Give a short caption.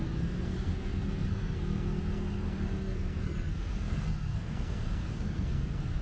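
City road traffic.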